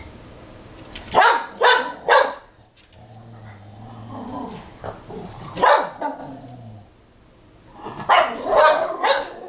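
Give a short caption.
A Shetland sheepdog barking in repeated bursts of two or three sharp barks, with short pauses between: herding barks aimed at a logo moving across a TV screen.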